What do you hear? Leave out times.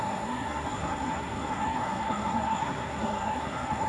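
Steady hum and whine of a small electric motor running.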